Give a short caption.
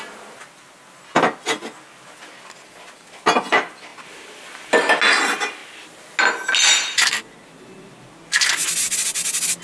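Spray painting the cut-off saw's steel base plate. First come several short bursts of spray.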